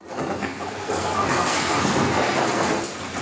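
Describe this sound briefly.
AMF 82-70 pinspotter running: a steady mechanical clatter of its gears and drives, with wooden bowling pins clunking as the elevator wheel lifts them and drops them onto the turret feed.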